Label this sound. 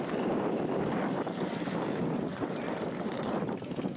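motorcycle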